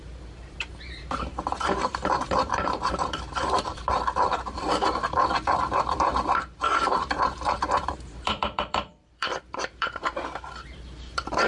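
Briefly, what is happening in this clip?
Wooden pestle pounding garlic cloves in a wooden mortar.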